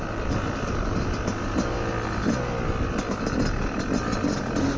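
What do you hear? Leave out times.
Dirt bike engine running while riding, its pitch rising and falling with throttle and gear changes.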